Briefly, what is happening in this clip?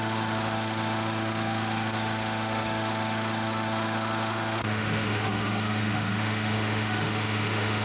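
A hot-air balloon's petrol-engine inflator fan running steadily at constant speed.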